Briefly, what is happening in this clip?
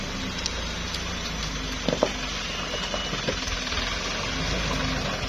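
Engine of a Toyota Dyna dump truck running under load as it crawls up a muddy slope, getting louder as the truck approaches and passes close.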